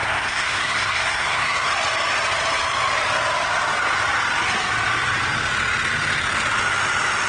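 3D-printed PLA straight-cut spur gearboxes of a brushless-motor tracked tank running steadily as it drives, a noisy whirring grind with a faint whine; the gears are flat rather than helical, which is why they are not quiet at all.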